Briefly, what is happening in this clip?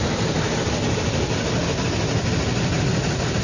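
Shay geared steam locomotive running close by, working hard while pushing the train uphill, a steady loud mix of exhaust and running gear.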